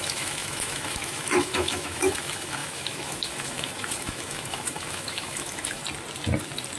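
Cubes of steamed egg sizzling steadily as they fry in oil in a steel kadai. A few sharp clinks come from a metal spatula against the pan as the pieces are turned.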